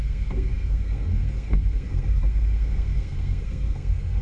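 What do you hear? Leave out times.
Single outboard motor running steadily, with water rushing along the hull and wind buffeting the microphone in a constant low roar.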